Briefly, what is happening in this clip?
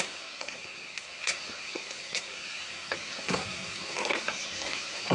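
Handling noise of fishing tackle in a metal boat.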